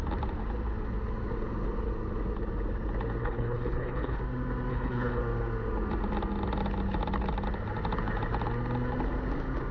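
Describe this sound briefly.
Onboard sound of a 125cc two-stroke TaG kart engine at racing speed, its pitch climbing and falling again and again as it revs out and drops off through the corners, over a constant low rumble.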